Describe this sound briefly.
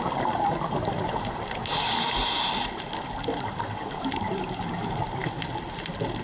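Scuba diver breathing through a regulator underwater.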